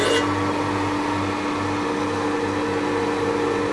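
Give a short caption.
680B enamel wire stripping machine running with a steady electric-motor hum. Several short scraping hisses break in as enamelled wire is fed into the stripping head and its enamel is scraped off.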